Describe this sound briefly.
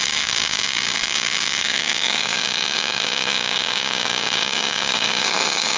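Arc welding the last weld on a steel steering-linkage bracket.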